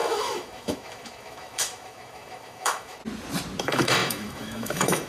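A few separate knocks and clicks, then from about three seconds in a dense jingling clatter of metal buckles and bit as a leather bridle is lifted off its hook.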